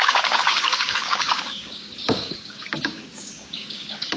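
Rapid splashing of water, several splashes a second, that fades out about one and a half seconds in, as a giant snakehead is held in the water beside the kayak to revive it after the fight. After it come a few sharp knocks and faint bird chirps.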